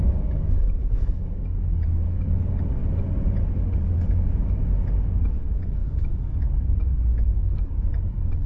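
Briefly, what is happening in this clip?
Engine and road noise heard inside the cab of a moving RV: a steady low drone that shifts a little as the vehicle drives along city streets.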